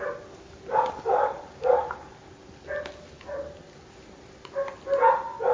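A dog barking: about nine short barks in irregular clusters, with a faint steady hum underneath.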